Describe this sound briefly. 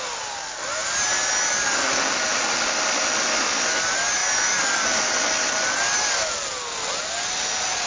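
Dolmar electric chainsaw cutting into a beech log: a steady motor whine with chain and sawing noise, the whine repeatedly dipping and rising in pitch as it cuts.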